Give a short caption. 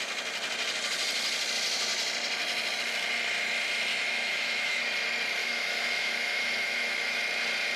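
SOSN two-spindle CNC wood lathe turning two wooden balusters at once: the steady noise of the cutters shaving the spinning wood, with a high whine.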